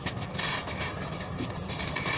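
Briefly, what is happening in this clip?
Dry red dirt being scooped, squeezed and crumbled by hand and falling back into a plastic basin: a steady gritty rustle of pouring grains, with a few sharp snaps along the way.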